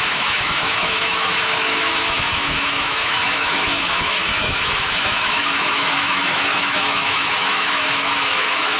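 Large sawmill band saw running and cutting through a squared log fed on a carriage: a steady, loud, high hiss of the blade in the wood over a faint machine hum.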